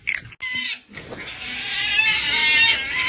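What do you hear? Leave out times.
Crisp crunching of potato chips being chewed, a quick irregular run of crunches.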